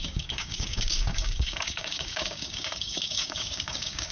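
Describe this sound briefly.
Small fish and water being shaken out of a wet mesh net into an aluminium bowl.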